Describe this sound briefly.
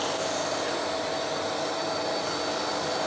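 Record Power DS300 disc sander running steadily together with the shop vacuum that extracts its dust, a constant motor tone under the airflow noise. Short scratchy rasps come several times as a wooden template is pressed against the spinning sanding disc to round its edges.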